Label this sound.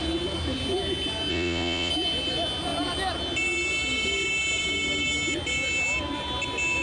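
motorcycle horn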